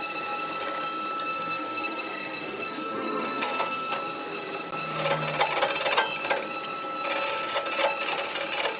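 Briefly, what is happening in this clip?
Wood lathe running with a steady motor whine while a hand-held turning tool cuts into the spinning log.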